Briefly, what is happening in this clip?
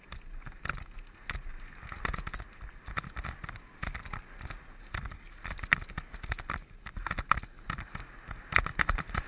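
Mountain bike ridden over rough quarry trail: rapid rattling and clatter from the bike.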